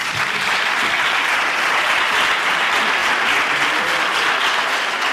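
Audience applauding steadily, a dense sustained clapping at the close of a panel discussion's thanks.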